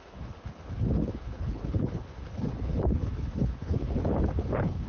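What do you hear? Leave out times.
Outdoor wind buffeting the microphone.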